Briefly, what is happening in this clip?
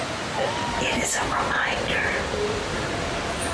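Bird chirping outdoors.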